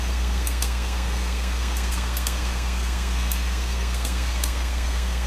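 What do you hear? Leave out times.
Computer mouse clicking: a dozen or so faint, sharp clicks at irregular intervals, several in quick pairs like double-clicks, over a steady electrical hum and hiss.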